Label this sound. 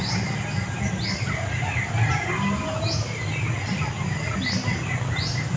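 bird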